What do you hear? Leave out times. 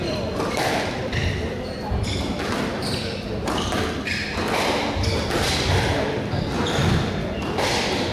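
Squash rally.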